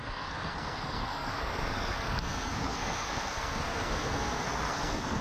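Inflatable two-person raft rushing down an enclosed water-slide tube: a loud, steady rush of water spray and wind noise on the camera microphone.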